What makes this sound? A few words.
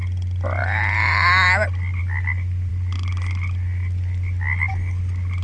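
frog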